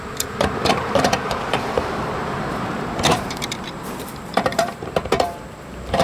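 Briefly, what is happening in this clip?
Wrench clicking and clanking against the new pressure-relief valve as it is turned tight into an RV water heater tank: a string of sharp metal clicks.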